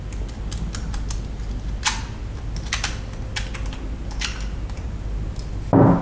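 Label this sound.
metal parts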